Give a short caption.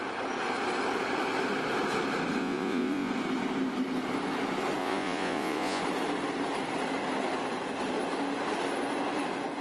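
TEM2 diesel-electric locomotive running as it approaches and passes.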